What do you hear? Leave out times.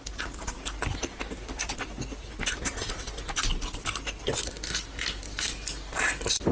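Close-miked eating: chewing and crunching of rice topped with crisp fried sev, eaten by hand, with wet smacking and fingers mixing food on a steel plate.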